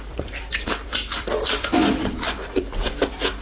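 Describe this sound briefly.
Close-miked hand mixing basmati rice into dal on a plate: a dense run of wet squishing and clicking.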